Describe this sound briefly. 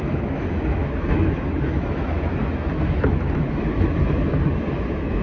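R160B subway train running along the track, heard on board: a steady rumble of wheels on rail with some clickety-clack.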